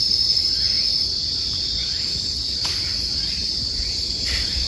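Steady, high-pitched drone of insects calling from roadside vegetation, with a faint low rumble beneath and one small click about two and a half seconds in.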